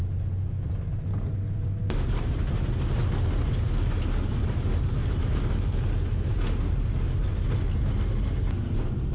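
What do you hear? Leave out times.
Steady rumble of a car on the move, road and wind noise heard from inside the car.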